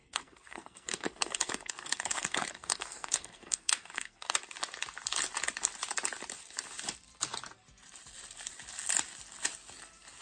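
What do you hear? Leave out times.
Plastic packaging crinkling and crackling in irregular sharp bursts as a clear plastic pouch and a metallic bag are opened by hand and a red bubble-wrap sleeve is pulled out.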